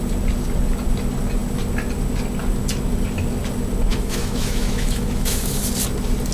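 A person chewing a bite of a deep-fried hot dog in a bun topped with blue cheese and minced celery: small wet clicks and crunchy crackles, busier about four and a half to five and a half seconds in. A steady low hum runs underneath.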